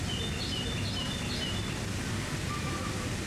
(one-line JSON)
{"title": "Riverside Park, Roswell, GA, USA - Riverside Park - Sprayground", "date": "2021-06-28 15:29:00", "description": "A recording taken from a table across from the miniature waterpark area at Riverside Park. Lots of water sounds and children playing. Noise from the road and parking lot also bleeds over into the recording.\n[Tascam DR-100mkiii w/ Primo EM-272 omni mics, 120hz low cut engaged]", "latitude": "34.01", "longitude": "-84.35", "altitude": "265", "timezone": "America/New_York"}